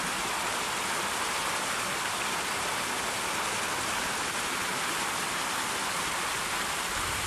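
Water spilling steadily over the curved ledges of a tiered garden fountain and splashing into the pool below, a constant rushing splash.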